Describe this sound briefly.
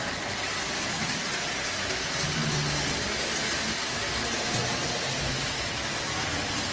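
HO-scale model locomotive running around the layout.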